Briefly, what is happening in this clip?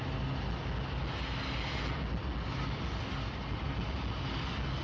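Diesel freight locomotives running with a steady low engine drone as they pull a freight train across a steel truss bridge.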